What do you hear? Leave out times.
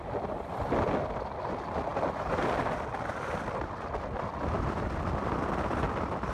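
Wind buffeting the microphone over the low rumble of a moving vehicle on the road, with louder gusts now and then.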